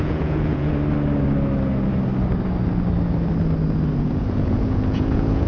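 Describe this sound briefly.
Motorcycle engine at track pace. Its note climbs under acceleration and falls away under braking several times.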